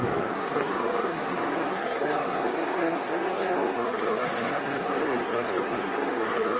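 Steady electrical hum of a room appliance, several constant tones held evenly, with a few faint soft ticks about one and a half to three and a half seconds in.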